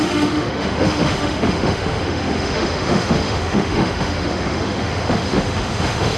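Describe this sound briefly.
Diesel-hauled freight train running past: a steady low locomotive engine hum, wheels clattering over the rail joints, and a high wheel squeal.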